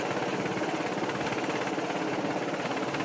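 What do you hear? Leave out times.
UH-60 Black Hawk helicopter flying overhead, its rotor beating rapidly.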